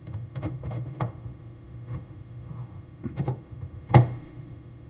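Small side cutters working at the leads of a capacitor on a computer circuit board: a few light clicks and taps, then two sharper clicks about a second apart near the end, the second the loudest, as the leads are snipped.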